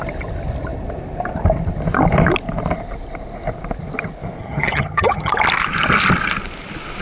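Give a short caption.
White water of a creek waterfall cascade rushing and splashing right against a camera in a waterproof housing.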